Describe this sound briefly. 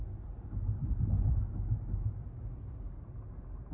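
Road noise inside a moving car on a highway: a steady low rumble.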